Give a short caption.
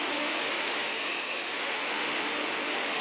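ZPF beam saw running: a loud, steady mechanical whir from the saw machine, with a constant hum underneath.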